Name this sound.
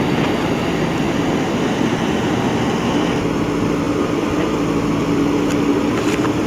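backhoe loader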